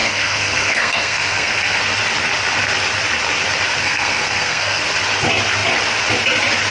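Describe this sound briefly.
Metal spatula scraping and clattering against a wok while shell-on crab pieces and green mussels are stirred through a thick sauce, over a steady frying sizzle.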